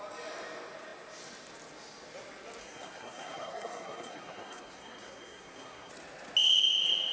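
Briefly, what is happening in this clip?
Voices calling out in a large hall.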